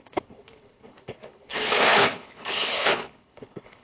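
Cordless drill/driver run in two short bursts of about half a second each, starting about two seconds in, driving screws back into a printer's metal side frame during reassembly.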